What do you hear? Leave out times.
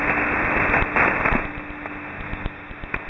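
Shortwave receiver in upper sideband on the E06 numbers station.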